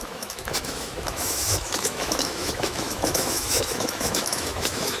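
Walking footsteps crunching on a gravel path, a steady run of short crunches, with low rumble from handling or wind on the microphone.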